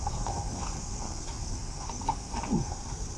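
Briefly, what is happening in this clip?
Scattered light knocks and clanks of a steel fuel-tank cage being shifted and worked into place by hand, over a steady high hiss in the background.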